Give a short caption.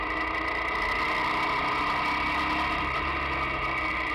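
Motorcycle engine running under way.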